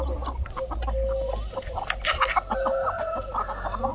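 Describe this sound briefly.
Desi chickens and Aseel roosters clucking, many short irregular calls.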